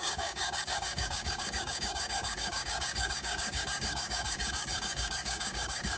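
A steel part of a Record 18-inch pipe wrench rubbed back and forth on abrasive paper over a flat surface: flat-sanding one of its faces by hand. Fast, even scraping strokes, several a second.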